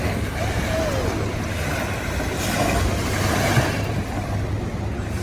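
Wind rushing over the microphone with lake water washing steadily in the background.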